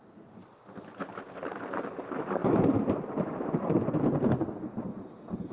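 Thunder during a thunderstorm, rumbling and crackling. It builds about half a second in, is loudest in the middle, then fades away.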